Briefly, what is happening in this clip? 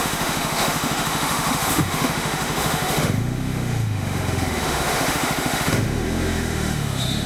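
Sport motorcycle engine at low speed, rising and falling in pitch as the throttle is opened and closed over a rutted, muddy track.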